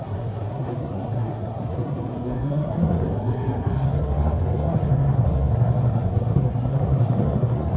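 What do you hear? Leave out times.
Caterpillar C9 ACERT diesel engine of a 2004 Neoplan AN459 articulated bus, heard from on board while the bus is running.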